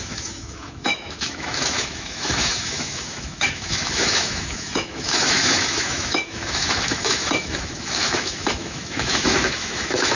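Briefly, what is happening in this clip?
Baseball bat smashing plate-glass windows, a dozen or so hard strikes at irregular intervals, each one shattering the glass with broken shards clinking and falling after it.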